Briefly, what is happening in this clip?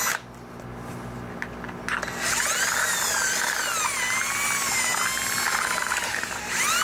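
Cordless drill running in bursts as its bit reams out a hole in a clear plastic globe. The motor whine rises and falls in pitch with the trigger and the load.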